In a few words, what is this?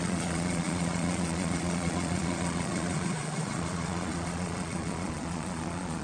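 car engine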